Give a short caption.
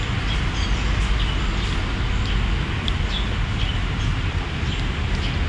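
Puppy eating rice from a plastic bowl: small chewing and smacking clicks over a steady low background hiss.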